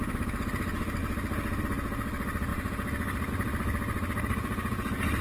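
Suzuki DR650's single-cylinder four-stroke engine running steadily with an even pulse.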